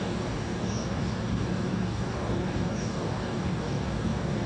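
Steady low engine rumble, with two faint high bird chirps about one and three seconds in.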